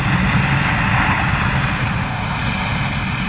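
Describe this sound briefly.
Gleaner S68 combine harvesting corn and unloading grain into a tractor-pulled grain cart running alongside.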